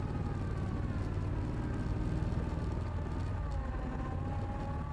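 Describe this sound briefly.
Argo amphibious ATV running under way: a steady engine drone with a whine that slowly wavers up and down in pitch.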